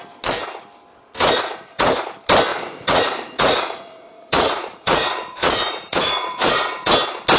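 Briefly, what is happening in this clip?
Palmetto State Armory Dagger 9mm pistol firing about eighteen shots in quick succession through one magazine, each a sharp report with a short ringing tail.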